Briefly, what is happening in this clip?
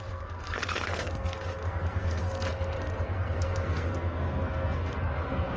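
Highway traffic going by.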